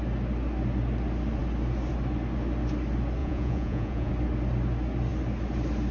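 Wall-mounted split air conditioner running: a steady low hum under an even hiss.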